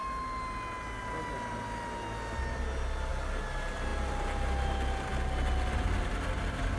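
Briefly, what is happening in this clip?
AiResearch military gas-turbine auxiliary power unit spooling down, its turbine whine falling steadily in pitch as the RPM drops.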